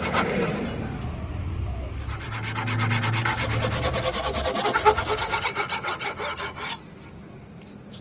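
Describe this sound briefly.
Fine-toothed handsaw cutting kerfs into the top of a rosewood axe handle for a cross wedge, in quick, rhythmic back-and-forth strokes.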